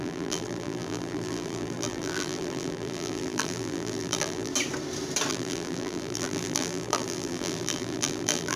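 A utensil stirring okra and vegetables in a stainless steel pot, with irregular metal clinks and scrapes against the pot starting under half a second in, over food sizzling and a steady hum.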